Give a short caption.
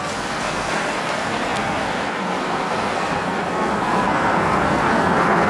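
Seashore ambience: a steady rushing hiss of small waves and wind.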